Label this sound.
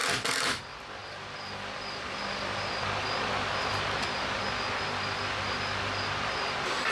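power tools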